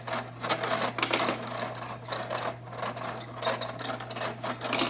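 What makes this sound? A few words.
toy truck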